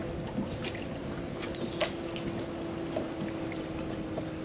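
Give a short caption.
Water lapping around a small boat, with a steady low hum and a few light clicks.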